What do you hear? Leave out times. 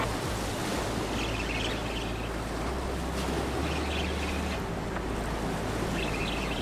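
Waves washing against the jetty rocks, with wind on the microphone.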